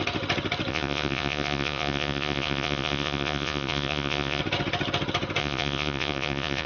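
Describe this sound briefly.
Small petrol engine of a walk-behind power weeder running in place with a fast, even beat.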